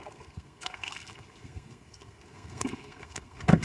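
Water splashing at the edge of a shallow lake: faint sloshing with a few short splashes, the loudest about three and a half seconds in.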